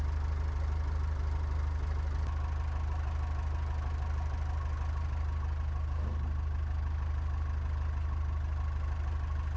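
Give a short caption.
Tractor engine running as it backs up.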